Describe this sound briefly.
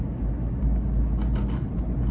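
Fiskars rotary cutter blade rolling through folded stretch fabric onto a cutting mat, a few soft scraping strokes as another slit is cut, over a steady low hum.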